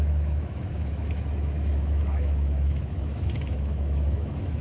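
Steady low rumble of a moving vehicle heard from inside it, with light rattling and a short clatter about three and a half seconds in.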